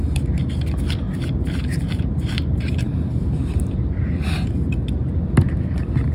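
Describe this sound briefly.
Light scrapes and small clicks of a Gaahleri GHAC-68 trigger airbrush's metal parts being unscrewed and taken apart by hand.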